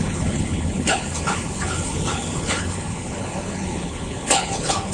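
Steady low background rumble of a street market, with about five sharp metallic clinks and knocks, a few of them ringing briefly.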